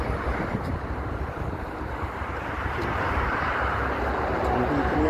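Steady rush of highway traffic passing beneath an overpass, tyres and engines of trucks and cars, with a low rumble underneath; it swells about three seconds in as vehicles go by.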